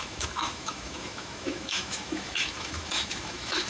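Chewing a mouthful of crispy fried pig head skin and meat: an irregular scatter of faint crisp crunches and mouth clicks.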